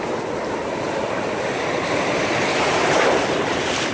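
Ocean surf washing and breaking around the microphone at water level, swelling about three seconds in to a wave splashing right at the microphone.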